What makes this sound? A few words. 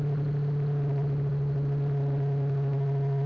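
motorcycle engine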